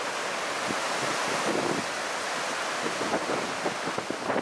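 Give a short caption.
Rough typhoon surf breaking and rushing up the shore in a continuous dense roar, mixed with strong wind buffeting the microphone.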